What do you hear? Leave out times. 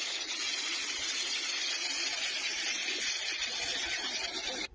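A C-130 Hercules's four turboprop engines heard close as the aircraft passes low.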